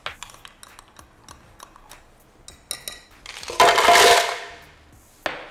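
Ice cubes poured from a cup into a blender jar: a loud clattering rush lasting under a second, about three and a half seconds in. Before it come scattered light clinks and taps, and near the end one sharp clink.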